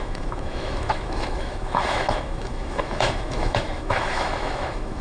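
Hands kneading mandazi dough in a plastic bowl: quiet, uneven rubbing and pressing, with a few sharp clicks, the loudest a little after three seconds in.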